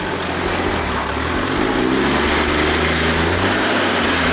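Off-road 4WD engine revving under load as the vehicle crawls up a rutted rock step on a steep hill, the revs and level rising about a second or two in and holding.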